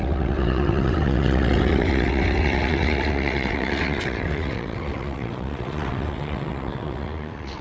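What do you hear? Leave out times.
Steady interstate traffic, heavy trucks passing with tyre and engine noise.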